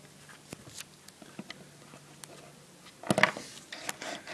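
Handling noise from a handheld phone camera: scattered small clicks and taps as it is moved around a plastic action figure, then a cluster of louder knocks and rubbing about three seconds in as fingers fumble over the phone.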